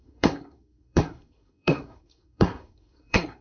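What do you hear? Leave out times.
Sledgehammer blows on red-hot steel on an anvil as a blade is hand-forged from hardened breaker-chisel steel.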